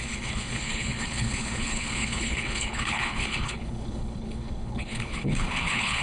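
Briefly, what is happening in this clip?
Battery-powered Tomy Plarail Thomas toy train running on plastic track, a steady small-motor whir with wheel and track rattle.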